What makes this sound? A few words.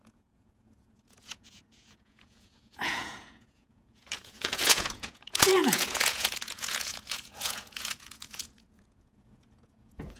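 paper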